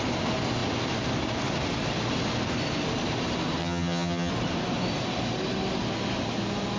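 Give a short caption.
A 0 Series Shinkansen train pulling out along the tracks: steady rolling and running noise with a faint motor whine that rises slowly in pitch as it gathers speed, the whole sound fading steadily as the train draws away.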